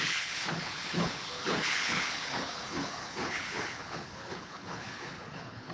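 Pt47 steam locomotive hissing loudly as it moves off, steam blowing from the open cylinder drain cocks around the wheels, with soft exhaust beats about two a second. The sound fades toward the end.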